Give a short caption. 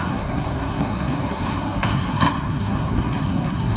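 Dronningborg D2600 combine harvester with a V8 engine running steadily under load while harvesting.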